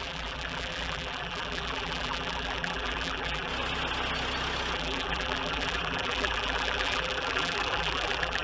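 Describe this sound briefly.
Massey Ferguson 165 tractor engine running steadily with a low, even drone.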